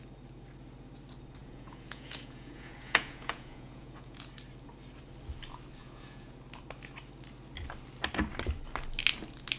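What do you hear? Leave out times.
Close-miked eating sounds: crab leg shells cracking and snapping in the hands as the meat is pulled out, with chewing in between. The cracks come singly and irregularly.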